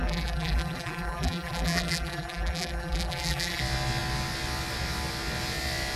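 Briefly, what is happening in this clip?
Corded electric dog-grooming clippers running with a steady, even buzz while clipping a dog's short coat around the head and neck.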